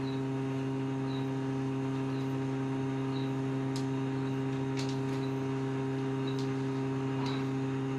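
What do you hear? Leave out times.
Combination woodworking machine's planer/jointer motor running with a steady hum.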